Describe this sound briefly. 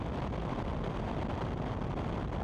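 Touring motorcycle engine running steadily at cruising speed on the open road, mixed with wind rushing over the microphone. The sound stays even throughout, with no changes in engine speed.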